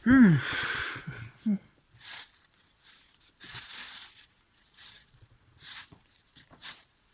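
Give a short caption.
Plastic sheeting crinkling in scattered short rustles as it is handled.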